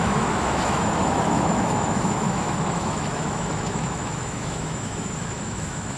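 Insects droning with one steady high-pitched note, over low background noise that slowly fades.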